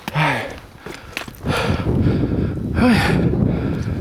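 A hiker breathing hard while walking uphill: a loud breath about every second and a half, some of them voiced, with footsteps in between.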